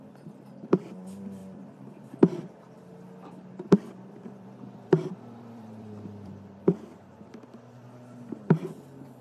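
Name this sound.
embroidery needle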